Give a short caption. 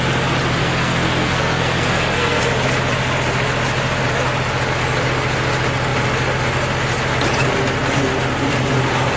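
John Deere 5045D tractor's three-cylinder diesel engine running steadily under load while it drives a mini round baler picking up straw.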